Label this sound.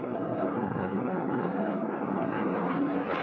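jet aircraft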